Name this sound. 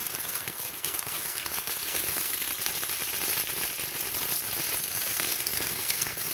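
firework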